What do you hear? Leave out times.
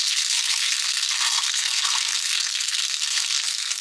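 Corn fritters frying in shallow oil in a cast-iron skillet: a steady, hissing sizzle with faint crackles.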